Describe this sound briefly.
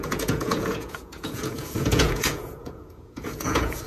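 Handling noise from a clamp meter being worked around heater wiring: irregular rustles and scattered clicks.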